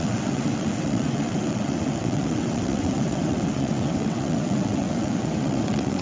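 Ocean surf breaking on a stony beach: a steady low rumble with no separate wave crashes standing out.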